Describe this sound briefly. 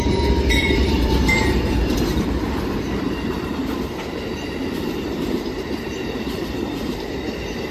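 Amtrak passenger train passing close by.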